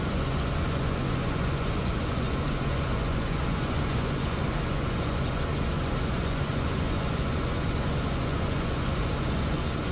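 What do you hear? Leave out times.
Helicopter in flight: a loud, steady drone of engine and rotor with a strong low hum and a faint high whine, unchanging throughout.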